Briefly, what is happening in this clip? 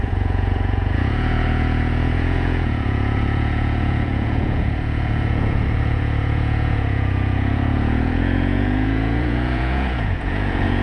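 BMW F800GS Adventure's parallel-twin engine running under way.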